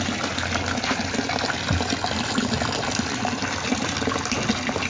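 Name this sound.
pouring water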